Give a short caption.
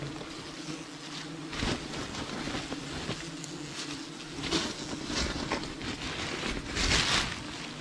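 Wasps buzzing in a steady hum close to the microphone, with irregular rustling and scraping as a wasp nest's paper combs are handled and broken off.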